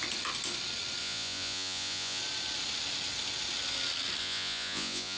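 A K'nex toy motor whirring steadily as it drives the teeter totter's crank wheel and plastic gears, with a few sharp plastic clicks, while a plastic ball rolls along the rod track.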